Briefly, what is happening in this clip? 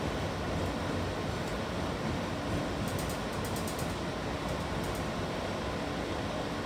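R train subway car running through the tunnel, heard from inside the car.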